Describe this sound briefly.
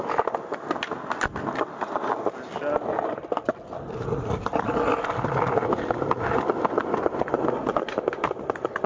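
Skateboard wheels rolling over a concrete sidewalk, with sharp clacks and knocks from the wheels crossing the slab joints and from the board hitting the ground on flat-ground trick attempts.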